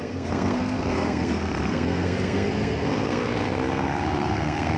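Small motorcycle engine running under way on a dirt track, a steady drone whose pitch rises about three seconds in as it speeds up.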